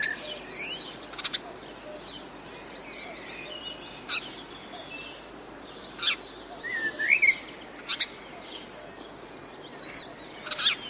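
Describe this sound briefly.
Birds chirping in scattered bursts of short squeaky notes, with sharp clicks now and then as a crimson rosella pecks at seed on a wooden rail.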